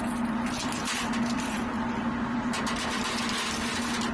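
Steady low mechanical hum, with light metallic clinks and rattles as belted machine-gun cartridges are handled in a metal ammunition can.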